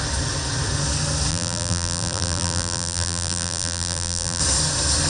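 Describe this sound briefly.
Steady low roar of commercial kitchen cooking, with a hiss over it, typical of high-flame gas burners under stir-fry.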